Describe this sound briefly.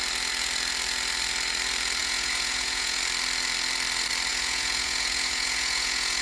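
Walking-beam alpha-type Stirling engine running at a steady speed, its beam linkage, pistons and flywheel making a steady mechanical running noise.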